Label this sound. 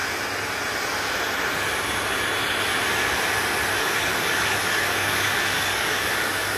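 hair dryer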